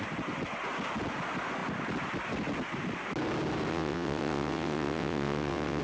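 Loud, steady rushing of a waterfall pouring into a pool. About three seconds in it cuts to a steadier low rumble from inside a car.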